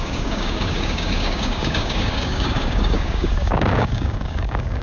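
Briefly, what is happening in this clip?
Steady road and engine rumble of a car driving, heard from inside the cabin.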